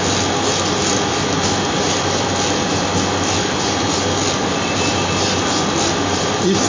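Hand trigger spray bottle squirting soapy water onto plant leaves in quick repeated short hisses, over a steady low hum.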